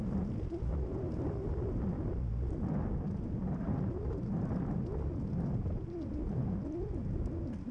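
Wind buffeting the microphone of a camera on a moving bicycle: a loud, continuous low rumble with a shifting, wavering tone.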